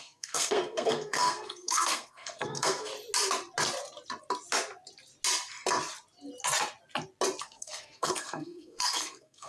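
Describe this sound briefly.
A metal spoon stirring raw chicken pieces into a wet green paste in a stainless steel bowl.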